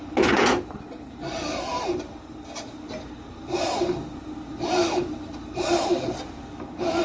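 A tool is set down with a sharp clatter about half a second in. Then the Prusa i3 Mk3's heatbed is pushed back and forth by hand about five times, roughly a second apart, its Y carriage sliding along the steel rods on freshly fitted Igus Drylin plastic bushings. Each stroke gives a rubbing slide with a short rising and falling hum.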